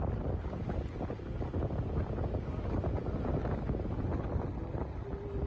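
Wind buffeting the microphone: a loud, steady rumble with crackling gusts.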